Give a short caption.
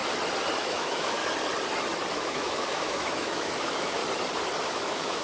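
Water rushing steadily out of a big tube raft slide and churning into its splash-down pool.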